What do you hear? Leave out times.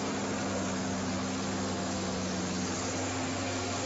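New Holland TG285 tractor's six-cylinder diesel engine running steadily under load at close range while pulling a four-furrow plough through the soil.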